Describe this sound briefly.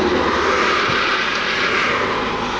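A passing vehicle.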